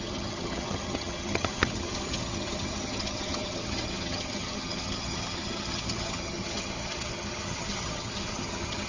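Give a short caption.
HO-scale brass PFM three-truck Climax model locomotive running slowly with log cars: a steady whirr of its motor and gear drive over a noisy hiss.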